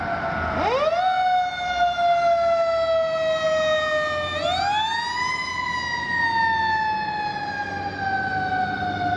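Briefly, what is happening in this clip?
Fire truck siren wailing: the pitch sweeps up quickly.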